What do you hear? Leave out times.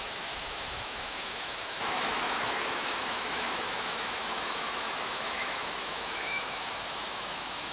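A steady, high-pitched chorus of insects chirring outdoors.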